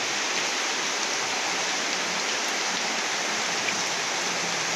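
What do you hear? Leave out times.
Heavy rain pouring steadily onto a street and trees.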